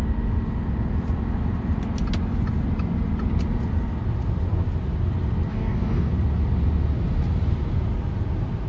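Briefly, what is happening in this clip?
Cabin noise of an Audi A6 2.7 TDI V6 diesel with multitronic CVT accelerating at motorway speed: a steady low rumble of engine and road.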